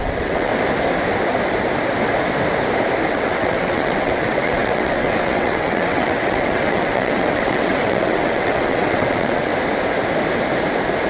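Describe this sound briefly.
A shallow river rushing over rocks in a fast riffle.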